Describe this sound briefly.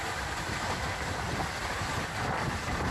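Riding noise from a motorcycle moving slowly along a dirt road: a steady rumble with wind buffeting the microphone.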